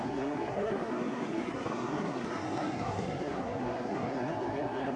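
Winged sprint cars racing on a dirt oval: several V8 engines running hard at once, a steady loud drone whose pitches waver as the cars go through the turn and down the straight.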